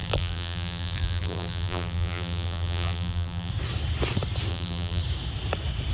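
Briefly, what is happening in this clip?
A steady high insect chorus over a constant low rumble, with a few sharp faint clicks scattered through.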